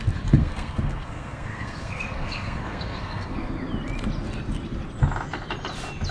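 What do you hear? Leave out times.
A knife cutting mackerel on a wooden cutting board, with scraping and a few sharp knocks on the board.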